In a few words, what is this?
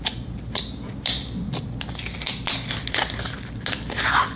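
slime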